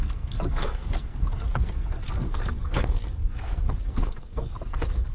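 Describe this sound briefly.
Wooden rowboat being rowed: the oars knock in their metal oarlocks and dip and splash in the water with frequent irregular knocks. Wind buffets the microphone with a constant low rumble.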